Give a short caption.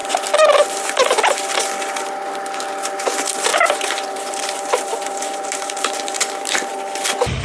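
Bubble wrap being cut open and pulled apart by hand: crackling and crinkling plastic with several short squeaks as the wrap is rubbed and stretched.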